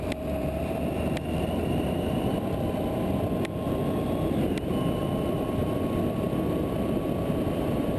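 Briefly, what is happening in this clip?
Triumph Tiger 800 XCa's three-cylinder engine pulling steadily at cruising speed, under a dense rushing noise of wind and tyres on gravel.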